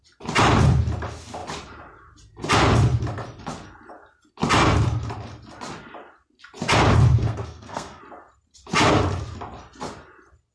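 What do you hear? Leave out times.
Fist striking a wall-mounted wooden makiwara board with lead-hand jabs (kizami zuki).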